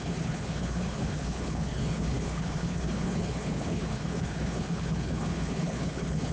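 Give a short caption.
A few short knocks of metal tooling being handled.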